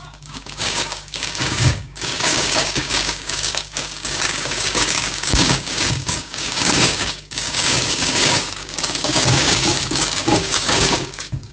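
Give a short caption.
Thin plastic produce bag crinkling and rustling in irregular bursts as hands open it and pull it off the eggplants.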